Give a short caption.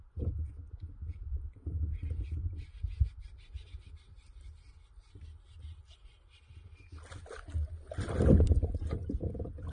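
Handling and movement noise aboard a fishing kayak.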